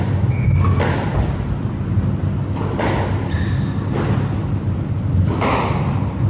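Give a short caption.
Squash rally.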